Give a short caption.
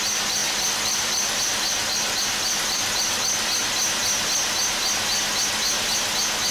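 Burgsmüller L5.4 thread-whirling head cutting a screw element.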